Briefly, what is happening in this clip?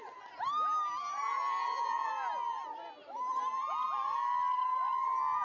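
A group of women raising a festive cheer together, three long, drawn-out calls in a row with short breaks between them, many voices overlapping: the celebratory cry raised over the Pongal pots.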